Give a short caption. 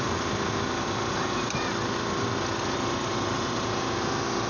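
Steady mechanical hum and rush from the stall's equipment.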